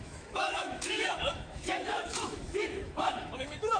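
A group of voices shouting together in several loud yells, each lasting about a second.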